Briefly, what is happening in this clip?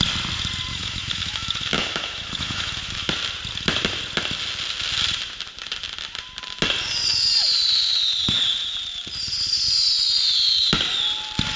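Fireworks going off: a quick run of launch thumps and overhead bangs with crackling.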